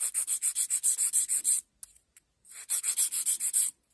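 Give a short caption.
A nail file scraping over a fingernail in quick back-and-forth strokes.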